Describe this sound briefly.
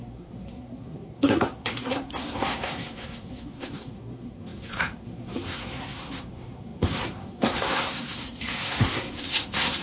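Plastic and paper packaging crinkling and rustling in irregular bursts as accessories are unwrapped, with a few sharp knocks in between.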